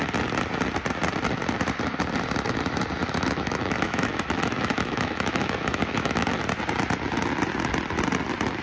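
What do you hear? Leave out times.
Fireworks display: a dense, continuous barrage of aerial shell bursts and crackling.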